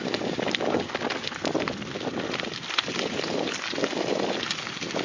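Bicycle tyres rolling over a gravel forest track, with an uneven crunching of stones and many small clicks and rattles.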